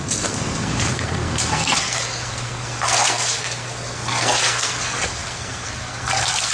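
Footsteps splashing through shallow water on a storm-drain floor, a slosh every second or so, over a steady low hum.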